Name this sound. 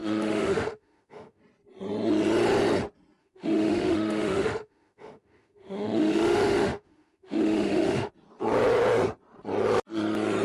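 bear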